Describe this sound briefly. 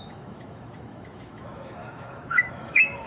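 Caged yellow-vented bulbul (trucuk) singing: a few faint chirps.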